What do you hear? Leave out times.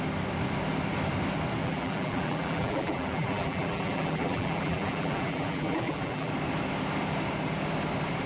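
Taiwan Railways DR2700 diesel multiple unit running at speed: a steady drone of the diesel engine under wheel-and-rail noise, with a few sharp clicks, heard from the driving cab.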